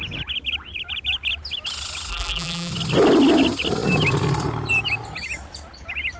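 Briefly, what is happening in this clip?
Small birds chirping in quick repeated series.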